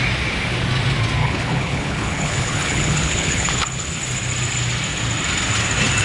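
Miniature steam locomotive No. 326 Bessborough approaching on the track: a steady hiss with a low rumble that grows louder toward the end, with a thin high steady tone from about two and a half seconds in and a single click about three and a half seconds in.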